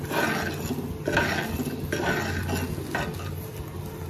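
Metal spoon stirring red lentils, water and turmeric in an earthenware pot, a scraping swish about once a second.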